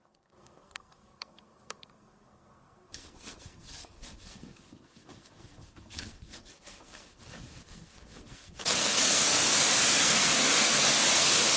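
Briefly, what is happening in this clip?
A pressure-washer jet spraying water onto the washing machine's plastic base.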